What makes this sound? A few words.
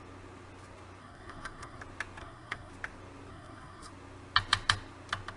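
probe tapping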